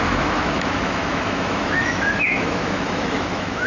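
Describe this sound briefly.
Birds chirping in the background.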